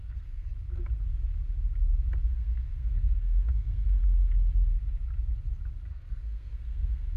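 Steady low rumble of wind buffeting the camera microphone, with a few faint ticks scattered through it.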